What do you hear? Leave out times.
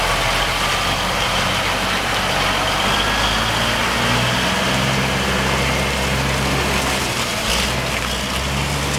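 Autocar heavy truck tractor's diesel engine running as it pulls away and drives off.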